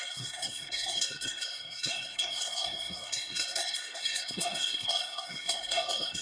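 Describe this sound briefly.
Cowbells on a herd of cows clanking and ringing continuously, many bells of different pitches overlapping into a constant jangle as the cows walk and graze.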